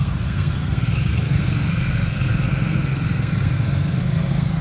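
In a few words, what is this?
motorcycle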